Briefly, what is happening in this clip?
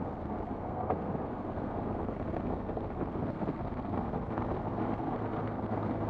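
Dual-sport motorcycle engine running steadily while the bike rides along a gravel dirt road.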